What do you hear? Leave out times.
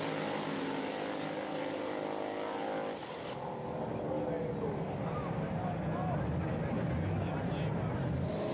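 Drag race cars running hard at high revs, with two loud launches down the strip.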